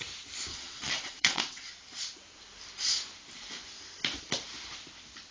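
A Staffordshire Bull Terrier puppy nosing and shoving a fabric dog bed across a rug: faint, scattered rustles and scrapes, with a sharp tap a little under one and a half seconds in.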